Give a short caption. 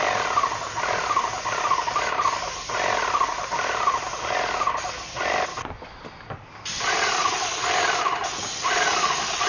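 Airless paint sprayer spraying deck paint in repeated trigger pulls: a hissing spray that cuts off and starts again many times.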